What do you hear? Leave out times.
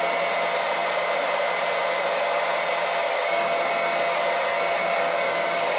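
Portable electric transfer pump running at a constant pitch, a hum under a loud whir, as it pumps propylene glycol antifreeze from a bucket into a boiler's heating zones to purge the air out.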